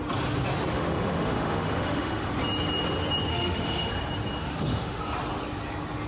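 Sliding passenger doors of a CT251 metro train at a station stop. They slide open with a knock about half a second in. A steady high beep then sounds for about two seconds as the door-closing warning, and the doors shut with a thud at its end. A steady hum of the stopped train runs underneath.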